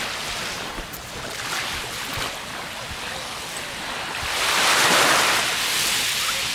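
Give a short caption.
Small sea waves lapping and washing onto a sand-and-pebble shore.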